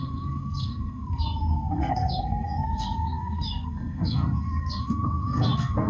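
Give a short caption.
Background soundtrack.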